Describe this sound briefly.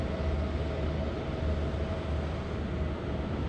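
Inclined moving walkway (travelator) running, heard from on board: a steady mechanical rumble.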